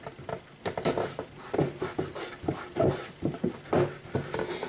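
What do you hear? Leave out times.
Scattered light knocks, taps and rubbing as a thin laser-cut wooden box with a plastic fan duct is handled and set on a workbench.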